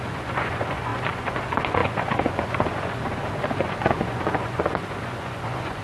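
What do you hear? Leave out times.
Worn old film soundtrack with no dialogue: a steady low hum and hiss with scattered, irregular crackles and pops.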